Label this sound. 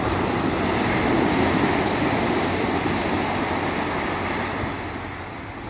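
ocean waves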